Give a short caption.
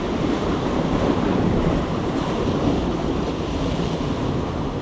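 Sea waves washing against a rocky shore, with wind noise on the microphone.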